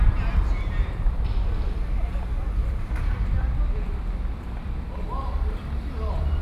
Walking in the temple, Traffic Sound, Small towns
7 September 2014, ~11:00